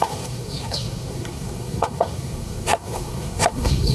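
A kitchen knife chopping through a green cactus stem and striking a wooden cutting board: about five sharp knocks at uneven intervals, two in quick succession about two seconds in.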